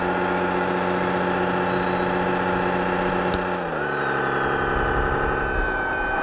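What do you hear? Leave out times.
Simulated diesel engine sound of an electric 1/14-scale RC bulldozer.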